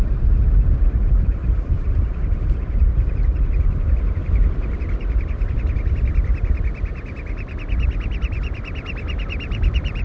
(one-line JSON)
{"title": "Wyspa Sobieszewska, Gdańsk, Poland - Gummy na wietrze", "date": "2015-04-29 10:22:00", "latitude": "54.36", "longitude": "18.84", "timezone": "Europe/Warsaw"}